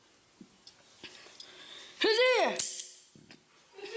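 A short, high-pitched voice sound about halfway through whose pitch rises and then falls, cut off by a sharp click.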